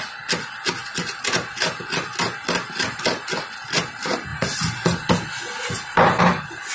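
A hand-held blade trimming the frayed cut end of a wooden board in short strokes, about three clicks a second. Two loud knocks follow about six seconds in.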